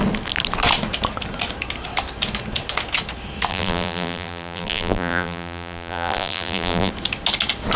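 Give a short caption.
Computer keyboard typing: faint, quick, irregular keystrokes.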